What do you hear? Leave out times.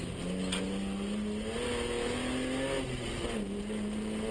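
BMW 320/6's straight-six engine heard from inside the cabin, driven hard: the engine note climbs under acceleration and drops sharply at each gear change, several times over, over a steady road and cabin noise.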